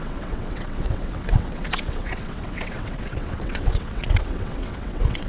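White-tailed deer close to the microphone, stripping and chewing hemlock twigs: irregular crunching and snapping clicks, with a few low thumps.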